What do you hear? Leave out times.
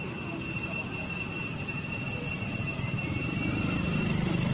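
Steady high-pitched drone of cicadas in tropical forest.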